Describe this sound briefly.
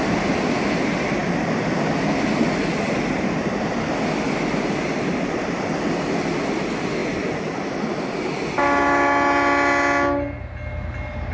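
Train running on the rail line.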